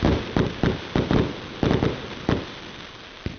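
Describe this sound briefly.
Fireworks display.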